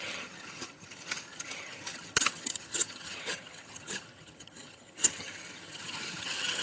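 Okra and maize plants being cut and pulled up by hand: rustling leaves and stems with a scatter of sharp snaps, the loudest about two and a half, three and five seconds in.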